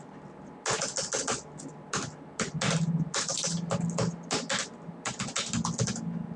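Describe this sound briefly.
Typing on a computer keyboard: irregular runs of quick keystrokes broken by short pauses.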